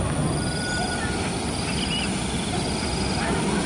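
Rural outdoor ambience: a short high chirping that repeats about once a second, with a few brief animal calls, over a faint low rumble.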